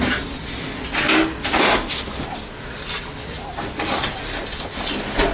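Sheet-metal camp-stove accessory pieces knocking and clinking as they are handled and pulled from a carry bag: two sharp knocks about a second and a half and two seconds in, then a few lighter clicks.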